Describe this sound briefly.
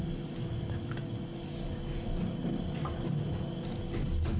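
Plastic measuring spoon scraping and clicking against a glass bowl as it scoops pineapple jam.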